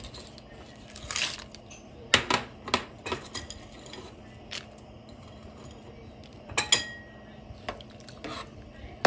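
A spoon stirring frozen peas and diced carrots into a pot of rice water, knocking and clinking against the pot's sides in scattered strokes, with the sharpest knocks about two and a half seconds in, at three seconds, at seven seconds and just before the end.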